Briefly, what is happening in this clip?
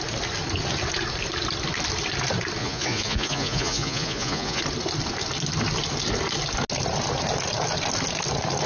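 Water trickling and splashing.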